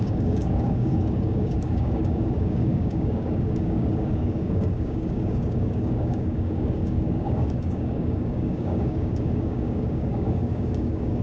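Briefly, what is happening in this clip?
783 series electric train running steadily at speed through a tunnel, heard from inside the front car: a continuous rumble of wheels and running gear with a steady low hum.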